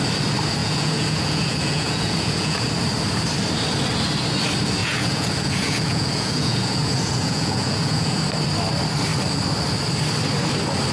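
Steady chorus of insects, a continuous high-pitched trill that holds unbroken, over a low steady background rumble.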